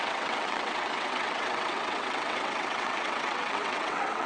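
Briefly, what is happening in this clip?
A truck carrying a parade float rolls slowly past, its engine running under a steady street noise with faint voices in it.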